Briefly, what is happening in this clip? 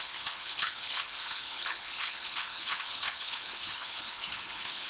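Chicken pieces frying in oil in a wok, a steady sizzle.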